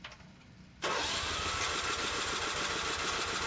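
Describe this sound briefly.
Starter motor cranking a riding mower's Kohler engine.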